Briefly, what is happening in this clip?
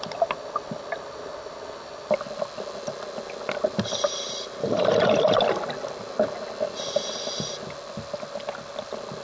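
Scuba diver breathing through a regulator underwater.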